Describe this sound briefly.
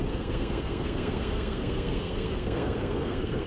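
Wind buffeting the helmet camera's microphone at road speed on a 2016 Zero FXS electric motorcycle: a loud, steady, low rushing with no engine note, as the electric bike runs near silent.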